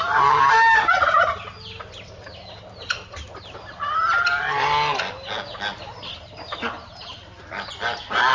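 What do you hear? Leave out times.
Farmyard chickens: hens clucking and a rooster crowing several times, with separate loud calls spread through.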